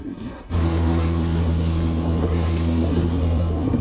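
Outboard motor of a small aluminium tinny running under way, a loud steady drone, with wind on the microphone and water noise. Under a second in it jumps suddenly from a quieter steady hum to full loudness.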